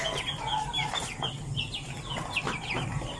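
A small flock of hens clucking and chirping: a quick, continuous run of short, high, falling calls, with a few faint taps in between.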